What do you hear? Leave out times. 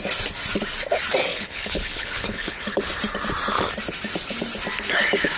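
Green scouring pad scrubbing the inside of a wet black iron karahi, in quick repeated rubbing strokes.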